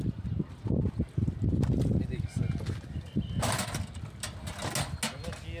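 Low voices with a few short, sharp clicks and clinks from a metal jewellery trunk and trays of silver jewellery being handled.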